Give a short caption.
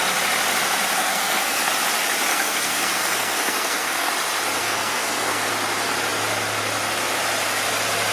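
Farm tractor engine running steadily with a low hum while hauling a covered passenger wagon.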